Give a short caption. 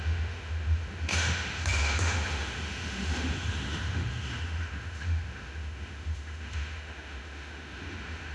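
Ice hockey play.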